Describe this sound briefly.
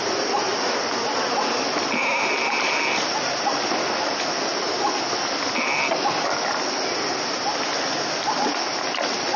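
Outdoor ambience with a steady high insect drone over a soft hiss.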